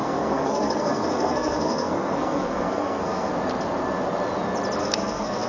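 Steady outdoor background noise with a high, quick chirping trill heard twice, once for about a second and a half near the start and again near the end.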